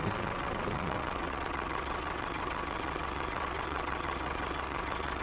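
Small engine-like motor running steadily as the toy tractor drives, a fast even chugging with a faint steady whine.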